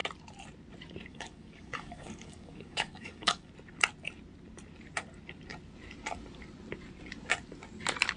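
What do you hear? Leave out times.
Close-up eating sounds: irregular crisp crunches and chewing of sauce-glazed fried chicken and rice cakes.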